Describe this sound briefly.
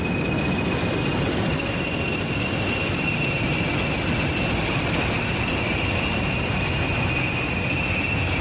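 A2 pacific steam locomotive passing at speed with its safety valves lifting, a loud steam hiss over the train noise. Its Mk1 and Mk2 coaches follow with a rumble and clatter of wheels over the rail joints.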